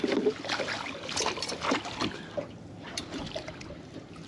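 Water splashing and trickling, with scattered sharp knocks and clicks, as a hooked striped bass is played beside the boat toward the landing net.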